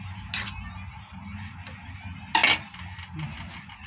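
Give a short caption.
Metal spoon clinking and scraping against a frying pan while stirring chicken pieces: a few sharp knocks.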